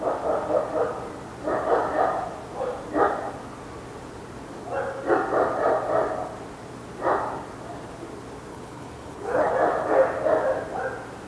Soundscapes > Urban
Backyard dogs barking
Dogs barking in backyards on both sides of a home in the Riverdale neighbourhood of Yukon at around 10 p.m. on an August night. Recorded on a Zoom H2n in 150-degree stereo mode.
field-recording, barking, riverdale, pets, dogs, backyard, yukon